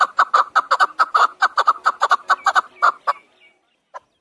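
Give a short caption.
Chukar partridge calling.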